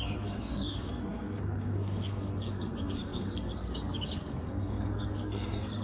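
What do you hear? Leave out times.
Water sprinkling from a plastic watering can's rose onto garden soil, a steady soft hiss, with small birds chirping repeatedly in the background.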